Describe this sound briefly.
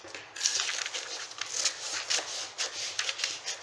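Scissors cutting through stiff kraft pattern paper.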